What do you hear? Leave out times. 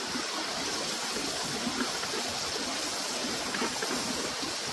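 Shallow stream running over rock: a steady rush of water.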